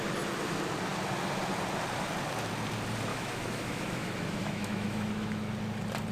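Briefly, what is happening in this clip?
Nissan Frontier Pro-4X pickup's 4.0-litre V6 running as the truck drives past on a dirt road, a steady engine hum over tyre and dust noise.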